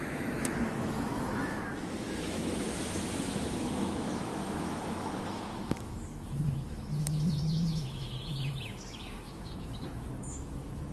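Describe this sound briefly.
Outdoor ambience.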